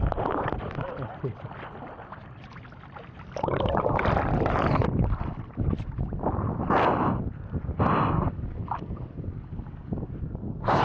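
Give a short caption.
Pool water splashing and sloshing close to the camera, in irregular loud surges with quieter stretches between.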